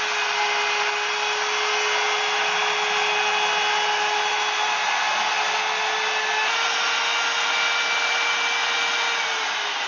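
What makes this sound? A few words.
router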